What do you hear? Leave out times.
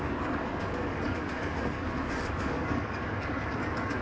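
Escalator running under a rider.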